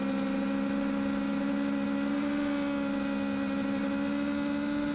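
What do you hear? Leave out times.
Sport motorcycle engine heard from onboard at speed, with wind rush.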